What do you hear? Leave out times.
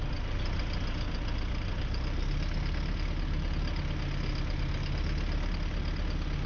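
Vehicle engine running steadily, a continuous low drone with no change in speed.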